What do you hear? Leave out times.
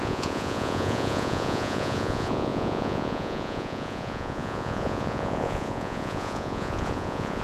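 Surf washing and breaking in the shallows, a steady rushing of water, with wind noise on the microphone.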